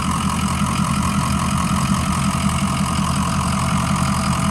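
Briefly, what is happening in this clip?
Ford E-450 bus engine idling, steady and smooth, heard close over the open engine bay. It is warmed up after running at idle for over half an hour and sounds healthy.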